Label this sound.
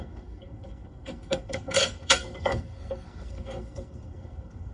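tool clicks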